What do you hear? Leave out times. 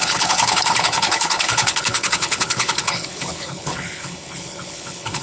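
Electric banana chips slicing machine running, its spinning cutter disc slicing produce pushed down the feed tubes, with a fast, even clatter of blade strokes over the motor's hum.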